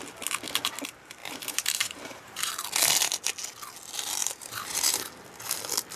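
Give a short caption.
Two people biting and chewing crispy pork chicharon (deep-fried pork rinds), with close, crackly crunches coming in clusters, one after another.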